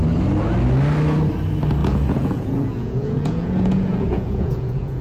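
C8 Corvette's V8 accelerating past and away, the engine note climbing, dipping as at a gear change, and climbing again, with a few short sharp cracks along the way.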